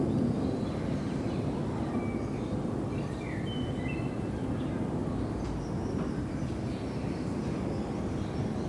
Birds in centre The Hague - Crows and Rose-ringed Parakeets recorded in the centre of The Hague (Den Haag).
Crows and Rose-ringed Parakeets recorded in the centre of The Hague (Den Haag).
Den Haag, The Netherlands, 18 July 2010